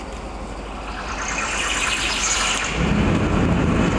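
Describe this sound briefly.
Light-show soundtrack over loudspeakers.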